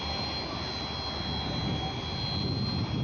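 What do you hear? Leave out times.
Beriev Be-200's two wing-mounted turbofan jet engines running as the amphibian taxis on the runway, with a steady high whine over the engine noise.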